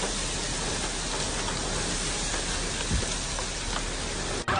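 Torrential rain pouring down, a steady hiss. About four and a half seconds in it cuts abruptly to a wailing emergency-vehicle siren.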